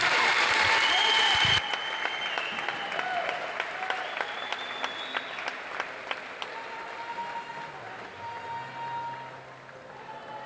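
Crowd applauding. The full applause cuts off sharply about two seconds in, leaving scattered single claps that thin out and fade.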